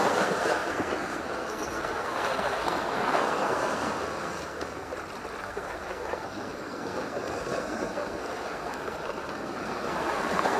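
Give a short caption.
Sea waves washing against breakwater rocks.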